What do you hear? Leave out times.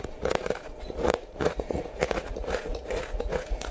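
Close-miked crunching and chewing of powdery frozen ice coated in matcha powder: a rapid, irregular stream of crisp crunches.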